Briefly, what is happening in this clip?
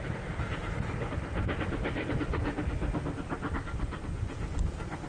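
Steam locomotive NM25 pulling a train away, heard faint: a low rumble with runs of rhythmic chuffing and rail clatter.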